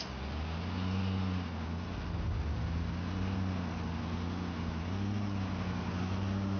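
A vehicle engine running steadily under load while it hauls on a taut rope line. Its pitch rises a little twice.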